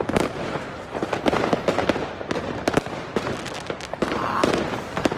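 Fireworks and firecrackers going off in quick, irregular succession: many sharp bangs and crackles of varying loudness.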